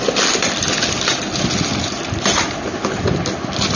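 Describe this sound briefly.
A cardboard box and its plastic and paper wrapping rustling and crinkling by hand, with scattered sharp clicks, as an electric door lock is unpacked.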